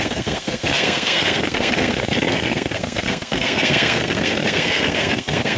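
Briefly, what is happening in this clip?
Low-noise ground firework fountain burning with a steady hiss of spraying sparks, broken by a few brief crackles and dips.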